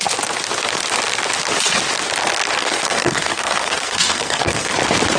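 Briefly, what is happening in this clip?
Heavy rain falling, a steady hiss with many sharp, scattered taps of drops landing close by.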